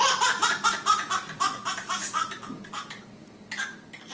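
A baby laughing hysterically: a run of quick, high-pitched laughs, several a second, that trails off after about two and a half seconds.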